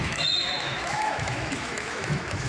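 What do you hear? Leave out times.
Volleyball rally in a gymnasium: a few sharp smacks of the ball being hit, among high-pitched shouts and calls from players and spectators.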